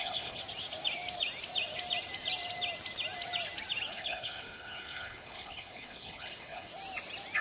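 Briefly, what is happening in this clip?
Nature soundscape: several birds singing and calling in bursts and rapid trills over a steady high insect drone.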